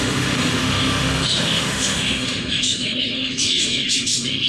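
Small birds chirping in quick, short calls, busiest in the second half.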